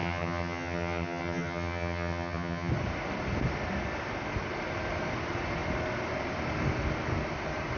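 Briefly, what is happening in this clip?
City street ambience: steady traffic noise with indistinct background voices and a few scattered knocks.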